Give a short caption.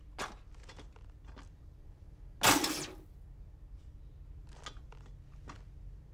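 An old electrical torture apparatus humming steadily.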